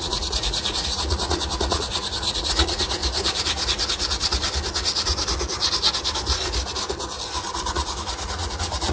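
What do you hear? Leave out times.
A small brush scrubbing the solder side of a CRT television's circuit board with fast, steady back-and-forth strokes, cleaning the board with thinner.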